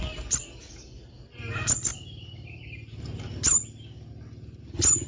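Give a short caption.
Caged spiderhunter, a female calling to a male, giving short, sharp, high-pitched calls.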